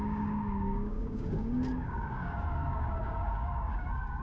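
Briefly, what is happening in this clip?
Infiniti G35's VQ35 V6 revving up and down hard through a drift run, heard inside the cabin, with tyres squealing in several long stretches.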